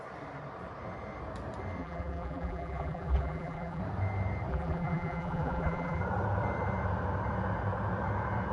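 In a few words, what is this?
reversing beeper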